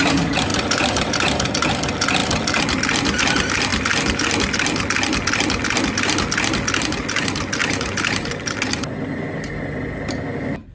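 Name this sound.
stitching machine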